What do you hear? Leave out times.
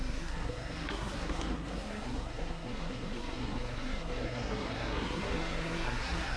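Mahindra Thar 4x4's engine running steadily as it is driven over off-road ground, after being guided onto the line.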